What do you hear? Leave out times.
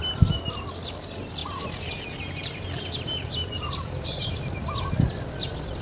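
Outdoor birdsong background.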